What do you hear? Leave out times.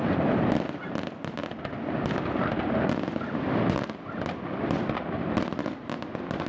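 Europirotecnica fireworks display.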